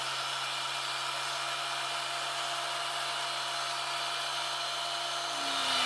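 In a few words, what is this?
grinder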